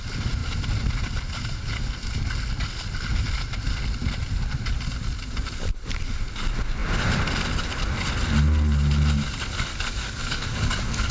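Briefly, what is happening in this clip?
Wind buffeting the action camera's microphone with a steady low rumble, over the hiss of a pair of water skis cutting through lake water as the skier is towed along.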